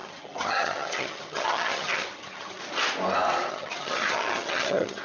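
Gloved hands scooping chunks of cured meat from a plastic tub and packing them onto a pig skin: wet squishing and rubbing in several separate handfuls.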